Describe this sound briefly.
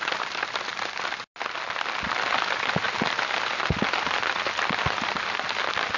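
A stick scraping and chopping into loose soil, with scattered clicks.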